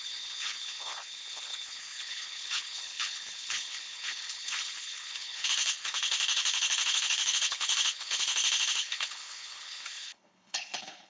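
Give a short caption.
Intermittent rustling and crackling of crumpled paper as the charcoal forge is lit.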